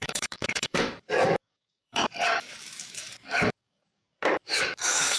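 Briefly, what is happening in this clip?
A run of short, close-miked food-preparation sounds in quick cuts: thick peanut butter plopping into a bowl, knife scraping and spreading, a fast run of even knife strokes, and crisp scraping and cracking as the sandwich is assembled and cut on a wooden board.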